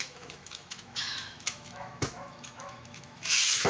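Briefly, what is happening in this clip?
Scattered clicks of plastic Beyblade parts being handled.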